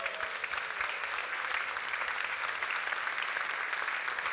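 Large audience applauding steadily, a dense wash of many hands clapping.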